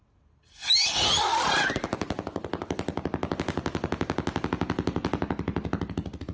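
Strobe rocket firework: a sudden loud hissing rush about half a second in, then a rapid, even train of sharp pops, roughly a dozen a second, as the strobe flashes. The pops fade out near the end.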